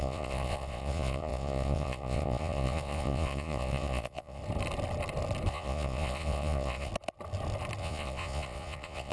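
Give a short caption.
Mountain bike being ridden fast over a dirt trail: steady tyre rumble and wind rushing over the bike-mounted camera's microphone, with a few brief dips in the noise.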